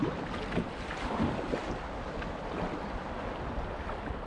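White water rushing steadily around a kayak running a small river rapid, with scattered splashes and short gurgles of water against the hull.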